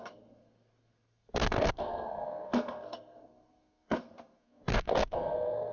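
Shotguns firing at ducks on the wing in two quick volleys of about three shots each, one starting just under two seconds in and the other about four seconds in. The loudest blasts die away in a long echo.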